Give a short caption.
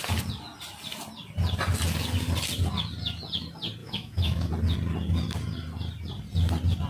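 Birds chirping in quick runs of calls, over an intermittent low rumble and scattered faint crackles from a small burning fatwood flame.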